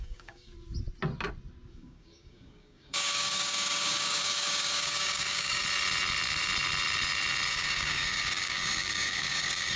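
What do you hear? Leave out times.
A few scattered knocks.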